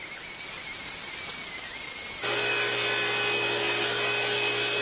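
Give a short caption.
Dust-collection suction running through a flexible hose: a steady rush of air with a thin wavering whistle.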